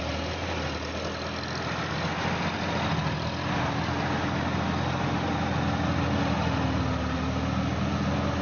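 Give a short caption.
Sonalika DI-50 RX tractor's diesel engine running steadily as it drives through a flooded paddy field.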